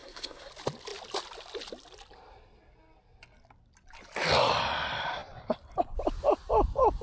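Water splashing and slapping as a bass is grabbed by hand at the side of a boat and pulled from the lake. About four seconds in comes a loud exclamation, then a quick run of short, evenly spaced voice sounds.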